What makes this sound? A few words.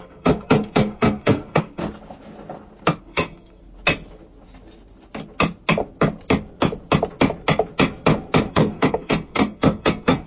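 chipping hammer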